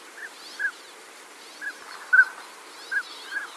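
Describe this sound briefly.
Ducks calling.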